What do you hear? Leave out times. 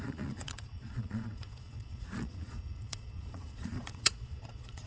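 Scattered sharp clicks and light rattling as a metal pick and the plastic PCV line connector are worked by hand to press and release the line's internal locking tabs, over a steady low hum.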